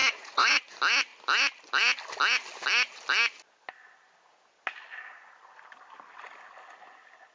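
A run of seven loud duck quacks, evenly spaced about two a second, each dropping in pitch, that breaks off abruptly. Two sharp clicks and a faint hiss follow.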